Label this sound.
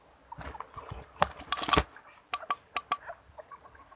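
tree hollow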